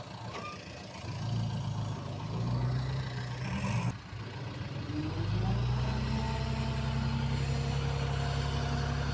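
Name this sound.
diesel engine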